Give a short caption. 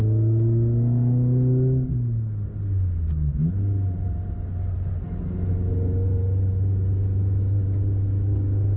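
Haima Haifuxing's engine heard from inside the cabin at track speed.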